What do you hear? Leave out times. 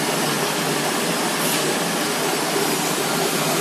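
Automatic folder-gluer for corrugated cardboard boxes running steadily, its belts and rollers carrying blanks through: an even mechanical whirr with a low hum and a faint high whine.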